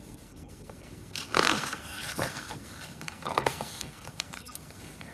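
Pages of a hardcover picture book being turned and handled: soft paper rustling and brushing in a few short bursts, starting about one and a half seconds in.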